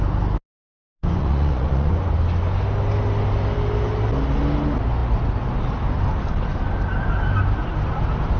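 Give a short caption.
Steady road and engine noise of a car driving on a highway, heard from the car's dashcam.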